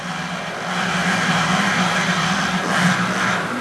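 Milling machine's axis drive jogging the Z axis back and forth to centre a Haimer taster on a ball: a steady low hum under a whirring rush. The whir grows about a second in and stops just before the end.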